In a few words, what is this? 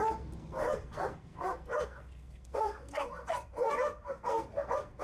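dog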